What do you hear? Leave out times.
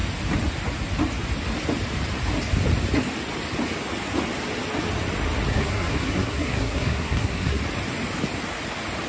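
Wind buffeting the microphone in low, fluctuating rumbles over steady rain noise, around a running outdoor escalator.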